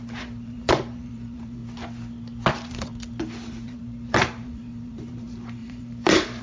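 Sketchbooks set one at a time onto a stack of books held in the hands, giving four sharp thuds about two seconds apart over a faint steady hum.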